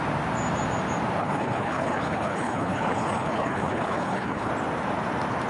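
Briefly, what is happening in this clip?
Steady distant road-traffic hum, with a few faint, high, short bird chirps in three small clusters.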